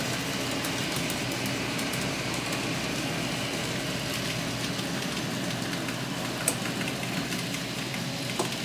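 N-scale model trains running on a T-TRAK modular layout: a steady low mechanical hum with a few faint clicks about six and eight seconds in.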